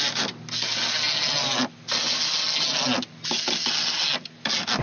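Cordless power tool whirring in several runs of about a second each, with short pauses between, while the tail lights are being fastened in.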